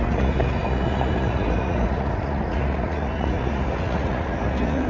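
Steady road noise inside a moving car: a low rumble of tyres and engine with air rushing in through a partly open side window.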